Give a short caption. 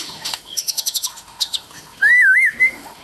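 White-rumped shama calling in bursts. Rapid dry rattling 'kretekan' clicks alternate with short up-and-down whistled phrases and high buzzy trills. This agitated rattle is used to provoke other shamas into singing.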